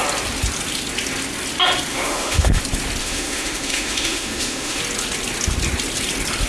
Soundscapes > Nature
frog in the rain, Cambodia
I recorded this outside of my window at a hotel in Siem Reap, Cambodia, in 2015 (recorded while laid up incredibly sick with my partner on our honeymoon).
rain, ambient, field-recording, nature, frog, wilderness